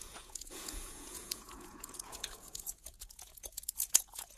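Chewing gum being chewed close to the microphone while fingers pick at a small gum wrapper; from about three seconds in, a quick run of sharp crackles as the wrapper starts to open.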